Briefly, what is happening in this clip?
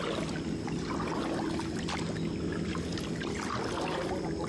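Kayak paddling: the paddle dipping and knocking, water splashing and dripping off the blades, over a steady low hum.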